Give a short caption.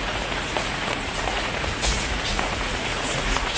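Steady rain falling on a wet concrete lane.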